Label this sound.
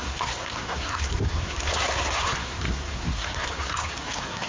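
waves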